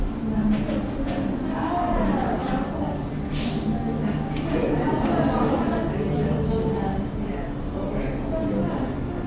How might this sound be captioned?
Bexhill College Hallway Loop (Edited Loop)
I reduced the distinctness of some foreground talking and some equipment noise, and used a basic split + crossfade to make it loopable.
teacher, class, ambient, students, lecture, loop, recess, college, people, school, classroom, field-recording, hallway